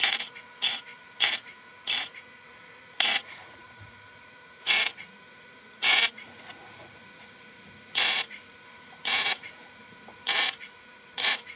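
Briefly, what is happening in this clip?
Welder laying a long series of short tack welds around a sheet-metal patch in a car's floor pan.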